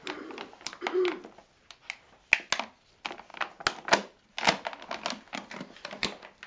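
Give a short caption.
A dog rummaging and pawing about: a quick, irregular run of clicks and crinkles, like claws and paper or plastic being worked at.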